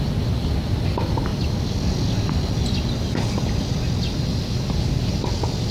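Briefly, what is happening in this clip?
Tennis ball struck by rackets and bouncing on a hard court during a rally.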